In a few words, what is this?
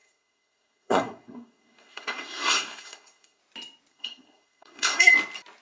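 glass bottle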